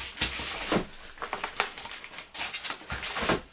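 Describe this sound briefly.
Handling noise from a cardboard shipping box: irregular rustling of packing and light knocks as CGC-graded comic slabs are lifted out.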